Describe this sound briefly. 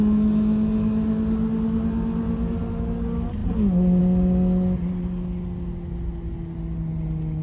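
Honda Prelude engine heard from inside the cabin, accelerating hard through the gears.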